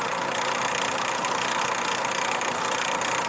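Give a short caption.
Steady mechanical hum with a faint whine held at one pitch, like an engine or machine running at idle.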